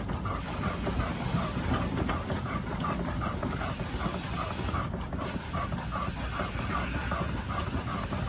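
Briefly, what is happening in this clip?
American pit bull terrier panting rhythmically as it walks on a dog carpet-mill treadmill, with the belt running underneath.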